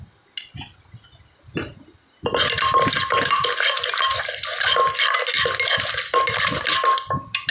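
Metal spoon stirring and scraping around the inside of a clay mortar, mixing a pounded salad. The scraping begins about two seconds in and runs on with a steady ringing tone, stopping just before the end.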